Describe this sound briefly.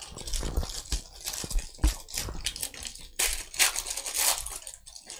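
Trading-card pack being torn open by hand: the clear plastic wrapper crinkles and tears in irregular crackles, with a few dull knocks from handling.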